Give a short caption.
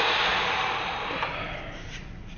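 Handling of wooden handle scales against a steel sword tang.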